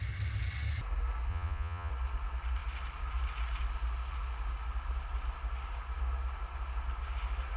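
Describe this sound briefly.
A moving vehicle carrying the camera: a steady, heavy low rumble with a hiss over it, the kind of noise wind and road make on the microphone.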